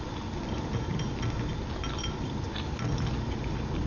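Light clinks and taps of a skewer and utensils against a dish, a few scattered through, the loudest about three seconds in.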